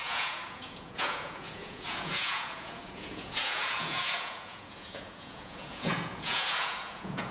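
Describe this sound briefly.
Building work with hand tools.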